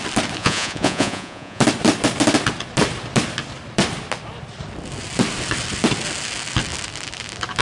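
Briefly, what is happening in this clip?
Fireworks display: aerial shells bursting overhead in a rapid string of sharp bangs.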